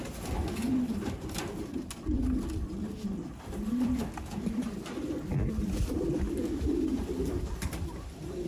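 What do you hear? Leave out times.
Racing pigeons cooing: a continuous run of low, arching coos, one after another and overlapping. Low rumbles come in now and then.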